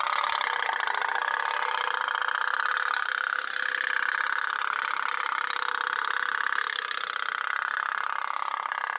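Pop-pop boat, a small candle-heated toy steam boat, running with a rapid, even putt-putt that swells and eases slowly.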